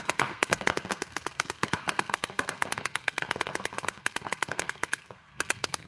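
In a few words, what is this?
paintball marker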